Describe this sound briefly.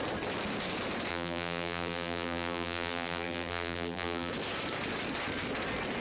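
Fireworks crackling densely and without a break. Countless rapid small pops run together into a steady rattle.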